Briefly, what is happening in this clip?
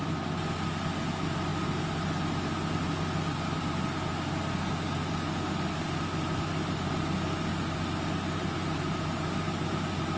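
Truck engine running steadily at idle, driving the hydraulic boom lift as it raises the work basket; a constant low hum with a faint steady whine above it.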